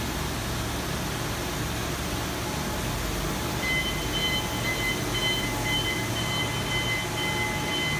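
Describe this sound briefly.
Steady hum and hiss of factory machinery.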